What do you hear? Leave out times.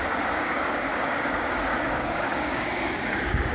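Shallow mountain river running low over a wide stony bed.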